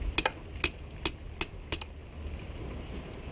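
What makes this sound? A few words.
tapping tool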